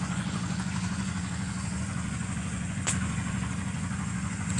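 An engine running steadily at idle, a low even hum, with one sharp click about three seconds in.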